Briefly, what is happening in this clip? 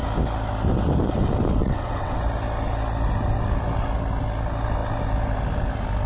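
New Holland 7610S tractor's diesel engine running steadily under load while it pulls a disc plough through dry soil.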